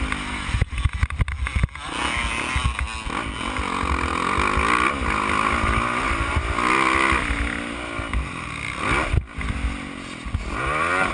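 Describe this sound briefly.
Motocross bike engine at race pace, revving up and falling off again and again as the rider works the throttle through gears and corners, with several brief drops where the throttle is closed. Wind buffets the bike-mounted camera's microphone throughout.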